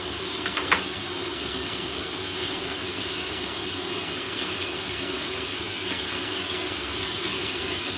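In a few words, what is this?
frying food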